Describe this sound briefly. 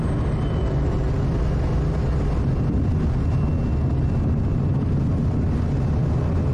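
Quest Kodiak's single PT6A turboprop engine and propeller running at reduced landing power, a steady low drone with hiss, through the final flare, touchdown and rollout on a grass strip.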